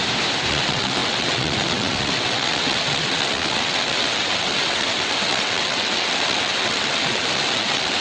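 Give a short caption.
Heavy tropical downpour: a steady hiss of rain pouring onto roofs, balconies and the street.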